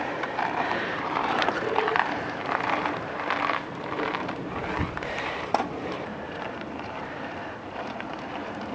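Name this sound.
mountain bike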